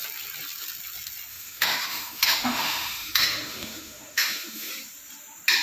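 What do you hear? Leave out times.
Pork cooking in a little liquid in a steel wok, sizzling steadily.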